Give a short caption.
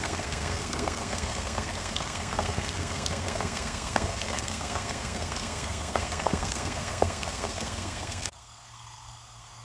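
Fish tagine simmering in an earthenware tagine on a gas burner.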